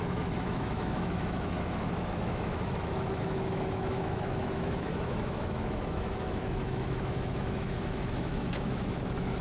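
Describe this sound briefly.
MAN TGS 32.400 truck's six-cylinder diesel engine idling steadily, heard from inside the cab.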